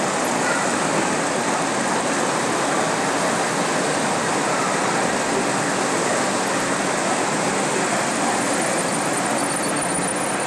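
American model trains running on a large layout: a steady, even whirring noise of wheels and motors on the track.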